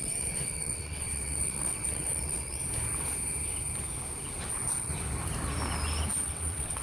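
Insects shrilling in a steady high-pitched drone, with a few short faint chirps and clicks over it and a low rumble underneath.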